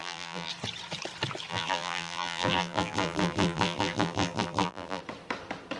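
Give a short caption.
Egg batter with water and spices being whisked by hand in a bowl.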